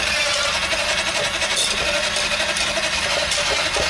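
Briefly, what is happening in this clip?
Small battery-operated whisk running steadily, its wire whisk beating melted chocolate into hot cream in a stainless steel saucepan with a fast buzzing rattle.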